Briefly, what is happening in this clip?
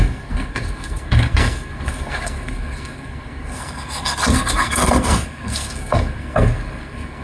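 Kitchen knife scraping and knocking against a wooden cutting board as a fish is cut up.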